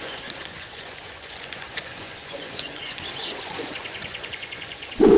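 Small waves washing gently on a sandy shore, with a short run of faint quick ticking about three and a half seconds in. Near the end comes a single loud, brief thump.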